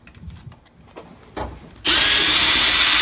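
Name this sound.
electric drill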